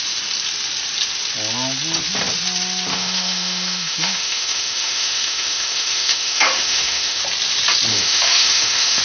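Skin-on chicken thigh pieces sizzling steadily in very hot oil in a stainless steel skillet, browning. A metal spoon clinks and scrapes against the pan as the pieces are turned, with one sharp clack about two-thirds of the way through.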